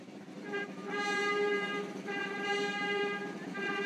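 Brass band playing slow held chords, each note sustained for about a second with short breaks between.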